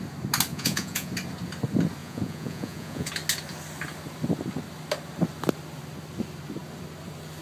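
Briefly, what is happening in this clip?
Motorboat under way.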